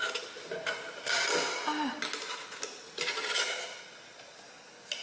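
Painting supplies being handled: a run of knocks and clattering rattles of hard objects, loudest about one and a half seconds in, with a couple of clicks near the end.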